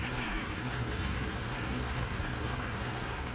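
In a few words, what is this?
traffic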